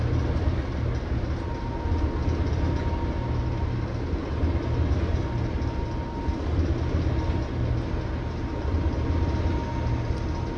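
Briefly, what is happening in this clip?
Class 37 diesel-electric locomotive's English Electric V12 diesel engine running, a steady heavy rumble as the locomotive moves slowly along the line, with a steady high turbocharger whistle above it.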